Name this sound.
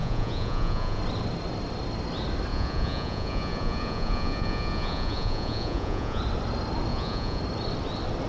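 animal call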